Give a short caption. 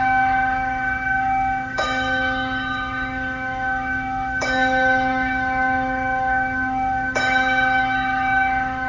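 A single handbell rung slowly to chime the hour.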